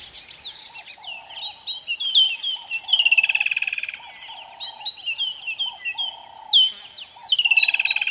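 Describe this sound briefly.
A chorus of wild birds calling in the bush.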